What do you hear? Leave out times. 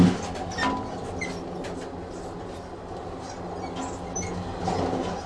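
Train running on rails.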